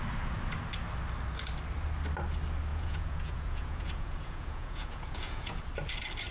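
Scattered light metallic ticks and clicks as the single takedown screw of a Lakefield Savage 64B .22 rifle is turned out of its stock, over a low steady hum.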